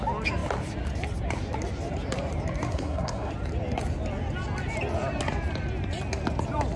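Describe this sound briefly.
Pickleball paddles striking a hard plastic ball: sharp pops at irregular intervals through the rallies, a few clustered close together, over a steady low rumble and voices.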